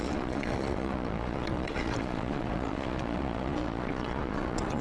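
A few light, sharp clinks of metal forks and spoons against bowls and plates while eating, over a steady background hum.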